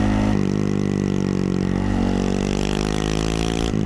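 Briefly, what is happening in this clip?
Honda Monkey 125's single-cylinder four-stroke engine running under way. The revs climb and fall, with several sudden breaks where it changes gear.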